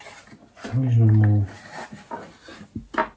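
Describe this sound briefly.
Clicks, knocks and scraping of hands working at parts inside an opened iMac to free the stuck logic board, with a knit sleeve brushing close to the microphone.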